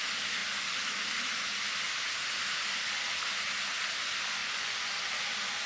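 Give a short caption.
Steady, even hiss of background noise, high in pitch, with no distinct events.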